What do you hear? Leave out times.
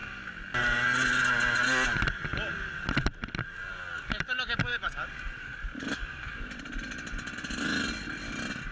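Motocross bike engine being ridden hard on a dirt track, its revs climbing and dropping again and again as the rider accelerates and backs off, with scattered knocks and clatter from the bike over the rough ground.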